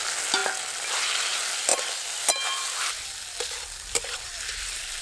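Fried potato and green tomato pieces sizzling in a kadai of spice paste fried in mustard oil until the oil has separated, stirred with a spatula that scrapes and clicks against the pan about five times.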